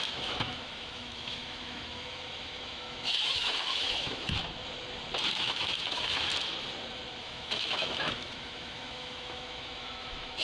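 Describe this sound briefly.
A forestry harvester's engine runs steadily. About ten loud, high-pitched bursts break over it as the harvester head's chain saw cuts logs to length.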